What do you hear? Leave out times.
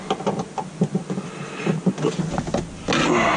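Small screwdrivers prying at plastic push-in clips in a Polaris RZR's plastic body panel.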